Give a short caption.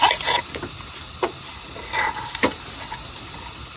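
Kitchen knife slicing green onion on a wooden board.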